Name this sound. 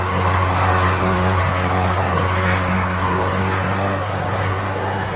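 tractor engine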